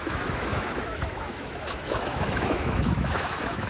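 Small lake waves washing up over a sandy shore, with wind buffeting the microphone; the wash swells louder about two and a half seconds in.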